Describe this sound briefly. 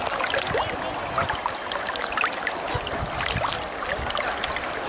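Choppy lake water lapping and splashing right at the microphone: a steady wash with many small, quick splashes.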